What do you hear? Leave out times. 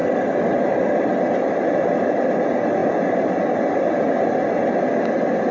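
A fan running steadily: an even low whoosh with a faint steady high tone above it, unchanging throughout.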